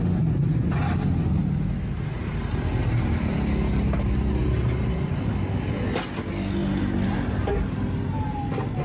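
Motor traffic running past on the street, a steady low engine hum. Firewood logs knock sharply a couple of times in the second half as they are shoved into a clay wood-fired stove, and near the end a tone falls slowly in pitch.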